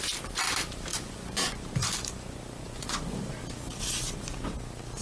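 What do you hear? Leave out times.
Short rustles and scrapes of stiff clear plastic as a trading card is handled and slid into a plastic sleeve and holder, in several brief bursts over a faint steady hum.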